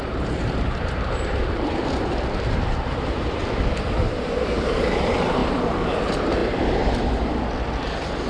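Steady low rumble of city road traffic, heard from a moving bicycle with wind buffeting the action camera's microphone.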